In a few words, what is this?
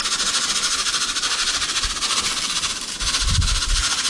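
hand patting meat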